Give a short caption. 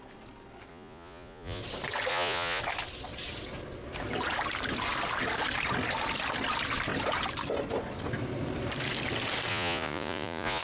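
Hot oil sizzling and bubbling in a large wok as food deep-fries, a dense steady hiss.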